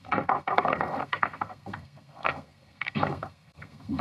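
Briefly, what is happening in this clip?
Handling noise on a plastic sit-on-top kayak as a caught bass is unhooked and released: irregular sharp clicks and knocks.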